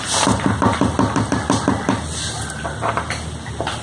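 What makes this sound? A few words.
tapping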